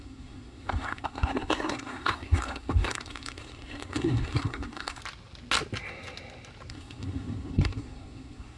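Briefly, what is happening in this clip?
Hands tearing open a small blind-box pin package and crinkling its wrapping: irregular crackles and tearing with scattered sharp clicks.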